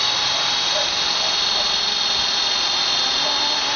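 Corded Black & Decker electric drill running steadily at speed with a high whine as its bit bores a tap hole into a maple trunk.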